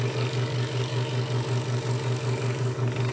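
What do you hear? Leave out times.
Hegner Multicut 2S scroll saw running at a steady, fast-pulsing hum, its blade cutting letters out of a thin wooden board. The hiss of the blade in the wood comes and goes several times as the board is turned and fed.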